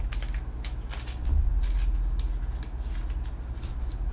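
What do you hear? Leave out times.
Trading cards being handled in clear plastic sleeves: scattered soft clicks, slides and crinkles of card stock and sleeve plastic.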